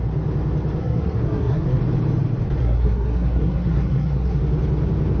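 Steady engine and road noise of a moving car, a low drone heard from inside the cabin.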